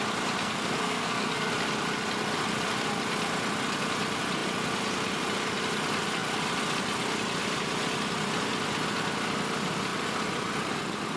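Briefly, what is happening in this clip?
Vehicle engine idling steadily, an even running sound that holds the same level throughout.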